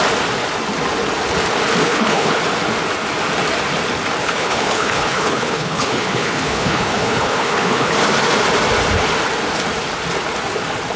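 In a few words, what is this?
ocean waves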